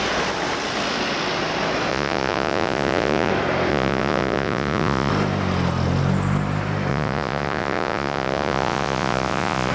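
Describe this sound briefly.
Airbus A320-214 airliner with CFM56 engines landing: a steady rush of jet engine noise as it comes in on approach, touches down and rolls out along the runway.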